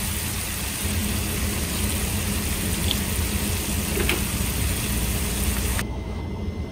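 Steady hiss over a low hum, the background noise of a kitchen stove area, with a couple of faint ticks. The hiss cuts off sharply about six seconds in, leaving only the hum.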